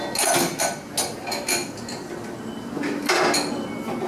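Crescent (adjustable) wrench tightening a hose nut on a brass pump fitting: a series of small metal clinks and knocks as the wrench is placed and turned, the loudest about three seconds in.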